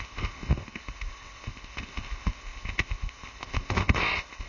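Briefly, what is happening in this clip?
Camera microphone rubbing and bumping against a cotton shirt, giving an irregular run of low thumps and rumble with scattered knocks.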